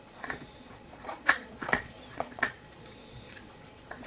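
Russian Toy terrier puppy gnawing a hard chew: irregular sharp clicks and short scrapes of teeth on the chew and of the chew knocking on the floor, most of them in the first few seconds, with a quieter pause before they pick up again near the end.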